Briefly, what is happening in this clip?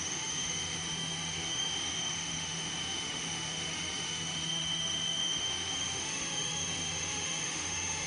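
Cabin noise of a Tupolev Tu-134B-3 airliner in flight: its two rear-mounted Soloviev D-30 turbofans running steadily, with a high whine that shifts slightly in pitch a few times and a low pulsing hum underneath.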